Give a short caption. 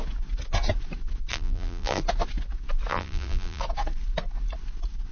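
Irregular small clicks and taps as gloved hands handle fiber and parts inside an open metal laser chassis.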